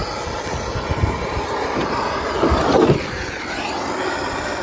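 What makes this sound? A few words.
gas torch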